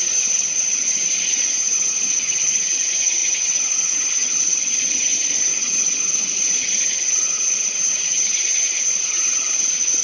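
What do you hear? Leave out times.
Night-time insect chorus: a steady, high-pitched trill with a fast pulsing.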